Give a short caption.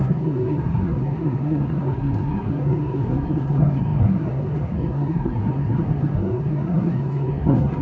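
Airbus A319 cabin noise over the wing: the jet engines running at low power, a steady whine over a rumble.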